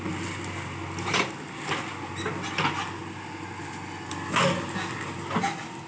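JCB 3DX backhoe loader's diesel engine running steadily, with several sharp knocks and clunks from the working machine, the loudest about three-quarters of the way through.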